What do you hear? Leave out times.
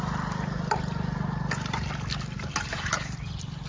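Pond water trickling and splashing as a small steel bowl is dipped into the shallows and emptied.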